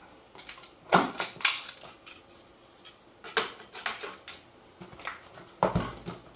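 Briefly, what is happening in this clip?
Hands opening a sealed cardboard box: irregular scraping, rustling and tapping of cardboard, with a few sharp clicks.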